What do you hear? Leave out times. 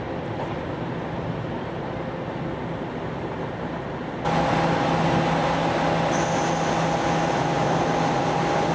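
JR Kyushu KiHa 47 diesel railcar's engine running as the train creeps into the platform: a steady drone with a held tone.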